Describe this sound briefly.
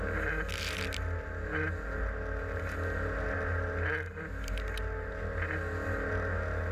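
Engine of a 6.95 m aluminium catamaran fishing boat running steadily under way at constant speed, a deep even drone.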